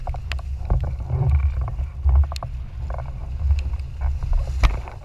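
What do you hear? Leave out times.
Wind buffeting the microphone of a rig-mounted action camera on a sailing windsurf foil board, a heavy rumble that rises and falls with the gusts. Water rushes and splashes against the board underneath it.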